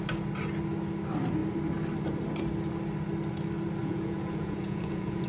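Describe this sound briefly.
Steel ladle stirring a pot of simmering rasam, clinking now and then against the steel pot, over a steady hum.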